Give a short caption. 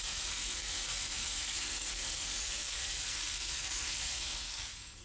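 Lamb liver strips with peppers and onion sizzling in a hot pan.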